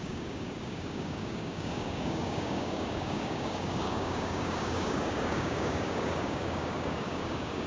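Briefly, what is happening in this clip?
Ocean surf breaking and washing up a sandy beach.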